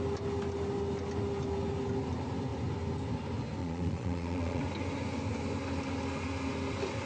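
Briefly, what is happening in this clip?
Tata Hitachi Zaxis 220LC excavator's diesel engine running under load as its hydraulics swing, dig and dump gravel: a steady heavy drone with a whining tone that drops out and returns several times.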